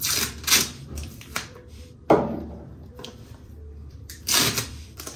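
Organiser boxes being handled and set in place: a few rustling scrapes and knocks, the sharpest knock about two seconds in.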